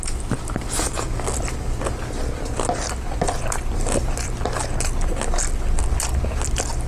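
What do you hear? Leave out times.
A person chewing food with her mouth close to the microphone: many small, sharp wet mouth clicks through the whole stretch.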